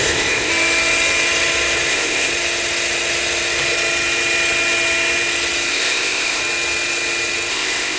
Sound effects > Objects / House appliances
A Hamilton Breach drink master turning on, running at low speed and turning off.